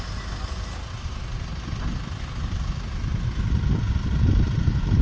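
Isuzu aerial work platform truck's engine running, a steady low rumble that grows louder about four seconds in.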